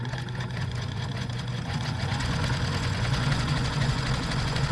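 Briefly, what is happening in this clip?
Kenmore 158-series electric sewing machine running a smock stitch through stretchy knit, heard close up from against the machine's body.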